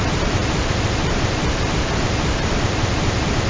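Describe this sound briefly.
Steady pink noise: an even, unchanging hiss spread across all pitches.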